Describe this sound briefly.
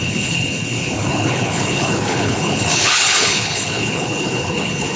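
Vertical insulating glass production line running, with a large glass pane carried along its conveyor rollers.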